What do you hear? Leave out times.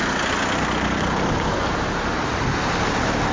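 Cars driving over a road level crossing, their engine and tyre noise swelling and fading as each goes by.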